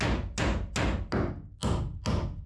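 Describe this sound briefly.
Hammer blows on plywood and wood framing.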